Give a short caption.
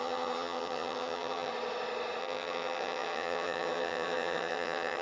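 Radio-controlled Komatsu dump truck running, giving a steady, engine-like drone that grows slowly louder as it drives closer.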